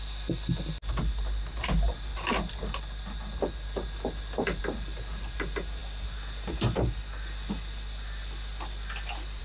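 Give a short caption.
Irregular knocks and clicks of bamboo poles and woven bamboo panels being handled and fitted into a bamboo hut's walls.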